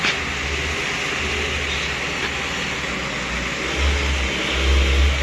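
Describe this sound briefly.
Diesel engine of a Hino truck labouring as it climbs a rutted, muddy dirt track.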